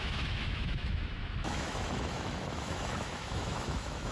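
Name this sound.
ocean waves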